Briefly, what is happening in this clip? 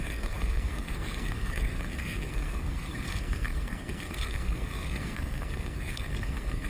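Kayak paddle strokes dipping into calm water, faint splashing and dripping from the blade, over a low rumble of wind on the microphone.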